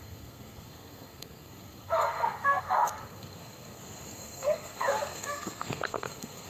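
Hunting dogs barking in the distance, in two bouts of several barks a couple of seconds apart, the second ending in a quick run of sharp yelps.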